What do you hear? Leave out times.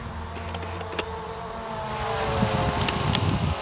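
Multirotor drone's propellers humming overhead.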